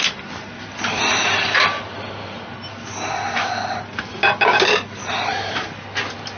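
Metal tool rest and banjo of a wood lathe being slid into position against the blank and clamped: scraping and rubbing with several knocks, the loudest cluster of clanks about two-thirds of the way through.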